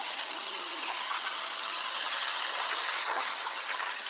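Floodwater rushing across a street: a steady wash of water noise, with a few short sharp sounds, the loudest about three seconds in.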